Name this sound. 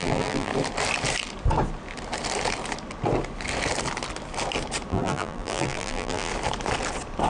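plastic bag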